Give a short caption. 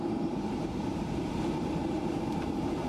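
Cabin noise of a Boeing 737-800 rolling on the ground: a steady, loud rumble from its CFM56 turbofan engines and the airframe, heard from a window seat beside the wing.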